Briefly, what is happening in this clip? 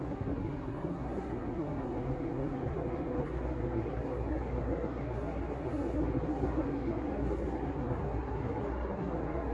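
Hong Kong MTR M-Train running at speed, heard from inside the car.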